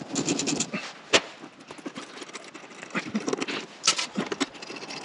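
Irregular clicks and knocks of hands working at a fuse holder on the battery cables, pulling a fuse to disconnect one of the inverters.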